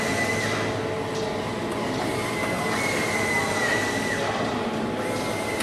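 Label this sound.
air drill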